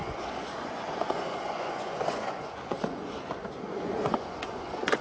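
Skateboard wheels rolling steadily, with a few sharp clacks scattered through.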